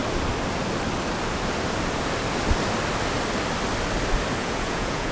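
Steady rush of surf breaking and washing up a sandy beach, with a low rumble of wind on the microphone.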